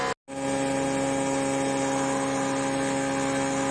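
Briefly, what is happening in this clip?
Woodworking planer with a horizontal boring attachment running at speed, its chuck and bit cutting into a clamped plank: a loud, steady machine whine with the rasp of the bit chewing out wood chips.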